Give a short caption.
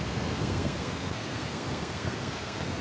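Steady hiss of background noise picked up by a low-quality camera microphone.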